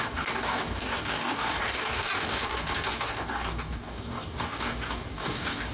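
Kitchen knife knocking on a plastic cutting board while slicing sausage, a run of light, irregular taps.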